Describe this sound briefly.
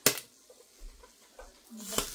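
A few sharp knocks from a steel pot and its lid.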